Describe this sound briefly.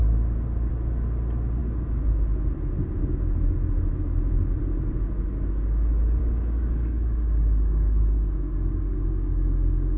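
BMW 328i's 3.0-litre straight-six idling after a rough start with no throttle input, which the owner ties to Valero premium fuel and takes to be benign.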